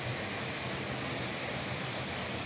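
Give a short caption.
Waterfall rushing steadily down a rock face, an even, unbroken roar of falling water.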